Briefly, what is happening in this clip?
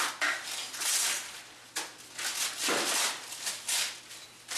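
Gift wrapping paper being torn and crinkled by hand: a series of irregular rips and rustles.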